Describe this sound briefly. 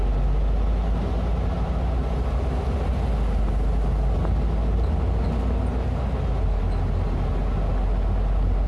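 Cabin sound of a Neobus Mega BRT articulated bus driving: a steady low engine drone and road rumble.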